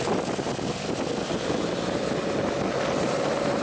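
Car running on a mountain road, heard from inside the moving car, with wind rushing over the microphone. A steady engine note under the noise rises slightly in pitch.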